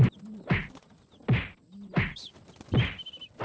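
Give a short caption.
Racing pigeons fighting on a loft floor, a rival striking with its wings.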